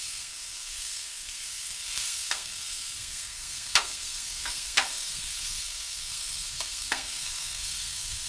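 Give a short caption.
Thin strips of raw American Wagyu sirloin tip sizzling on a hot Blackstone flat-top griddle.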